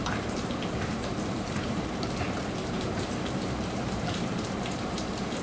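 Steady rain pattering, a continuous hiss sprinkled with many small irregular drop ticks.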